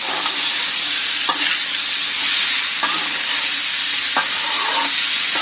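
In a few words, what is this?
frying pan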